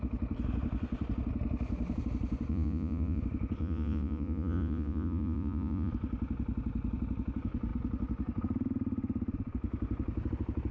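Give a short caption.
Off-road motorcycle engine running steadily as the bike is ridden, with an occasional thud or knock from the rough trail.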